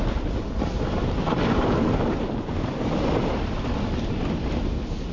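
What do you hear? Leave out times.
Strong wind buffeting the microphone in a loud, steady rush with irregular surges, from moving fast downhill on skis through snow.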